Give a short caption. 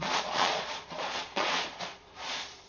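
Damp perlite being mixed with water by hand in a plastic tub.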